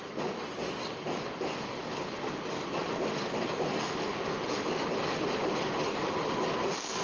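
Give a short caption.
New York City Subway 6 train passing on the elevated track, its wheels clattering over the rails.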